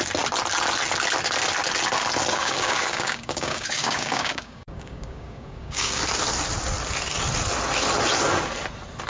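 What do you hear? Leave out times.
Car tyres rolling slowly over objects on asphalt in a run of short crushing clips: long stretches of steady tyre-and-road noise, and a few sharp cracks and pops as the items give way.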